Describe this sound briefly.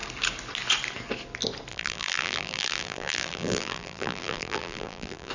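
A man biting, tearing and chewing meat off a large braised beef rib, held by the bone, in many short, irregular bursts.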